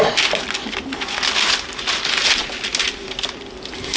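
Thin clear plastic cover film on a diamond painting canvas crinkling as hands lift it and press it flat, smoothing out a crease and air pockets under the film. The crinkling is irregular and dies down near the end.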